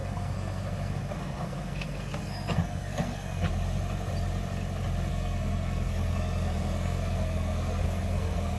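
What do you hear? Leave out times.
Heavy diesel engine of earthmoving machinery running steadily at low, even revs.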